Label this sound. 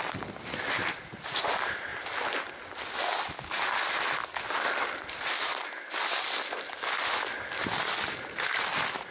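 footsteps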